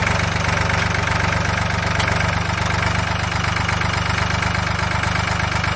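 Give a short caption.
Ford farm tractor's engine running steadily while it drives a post-hole auger.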